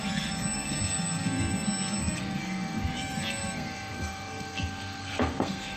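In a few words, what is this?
multimeter beeper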